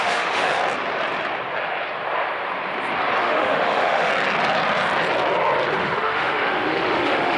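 F-16 fighter jet's engine, a loud rushing jet noise from the aircraft in flight. It dulls and drops a little about one and a half seconds in, then builds back up.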